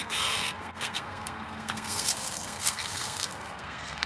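A serrated hand digger scraping and chopping into loose sandy soil in short, irregular strokes, after a brief high tone near the start.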